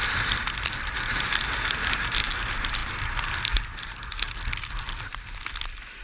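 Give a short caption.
Wind rumble and water spray crackling against a body-mounted action camera while windsurfing through breaking surf.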